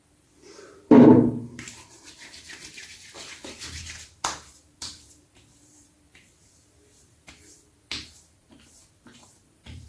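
A sharp knock with a short ring about a second in, then light rubbing and handling sounds and a few faint clicks, as aftershave balm is worked in by hand after a shave.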